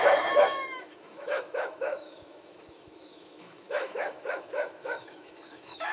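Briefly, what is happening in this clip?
Farmyard fowl calling in several bursts of quick repeated notes, a rooster among them, with small birds chirping higher up in a dawn chorus.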